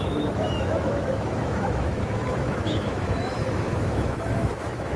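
Steady rushing noise with a low rumble: flowing floodwater and wind buffeting the phone's microphone.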